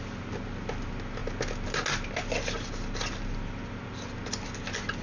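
Hands handling a cardboard mini box and foil-wrapped trading card packs: scattered rustles, crinkles and light clicks, the sharpest a little over one and a half seconds in.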